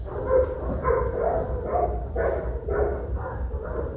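Miniature poodle puppy making a run of soft, short vocalizations, about two a second.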